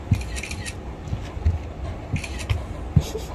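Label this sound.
dog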